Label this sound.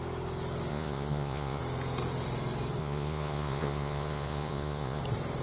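hum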